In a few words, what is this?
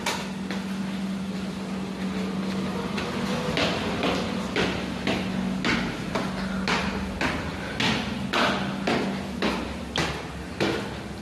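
footsteps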